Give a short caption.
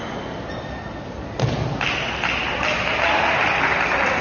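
Taps of a table tennis ball bouncing on the table and bats, over a steady murmur of spectators' voices.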